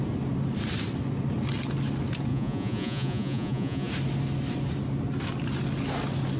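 Steady low mechanical hum, like shop refrigeration or ventilation, with a few short crinkles of a thin plastic produce bag as green chillies are dropped into it.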